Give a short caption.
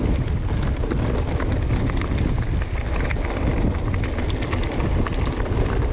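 Wind buffeting the microphone of a handlebar-mounted action camera on a mountain-bike descent, mixed with the rumble of tyres on a dirt and gravel track. Now and then there is a brief click or knock as the bike goes over bumps.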